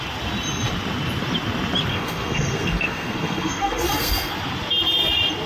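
Road traffic running steadily, with a vehicle horn honking briefly about four and a half seconds in.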